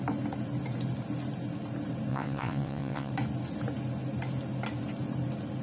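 A wooden spatula stirring chicken liver, gizzards and snap peas in sauce in a stainless steel wok: wet squishing with irregular knocks of the spatula against the pan, over a steady low hum.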